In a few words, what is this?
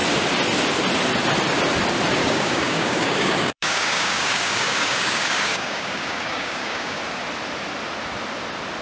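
waterfall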